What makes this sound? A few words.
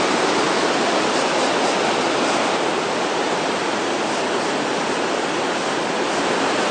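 river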